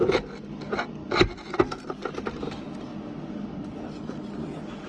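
Clicks and knocks of a steel vernier caliper being handled and set against a part on a metal lathe, several in the first two seconds, over a low steady hum.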